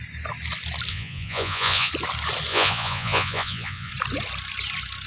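Muddy irrigation water in a shallow field channel, splashing and sloshing irregularly as a person wades through it and works the mud with a hoe, over a steady low rumble.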